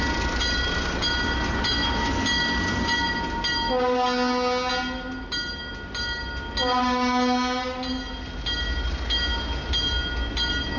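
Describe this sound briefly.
ALCO S6 switcher diesel locomotive's engine rumbling as it pulls a freight train, with its air horn sounding four blasts, long, long, short, long: the standard signal for a grade crossing.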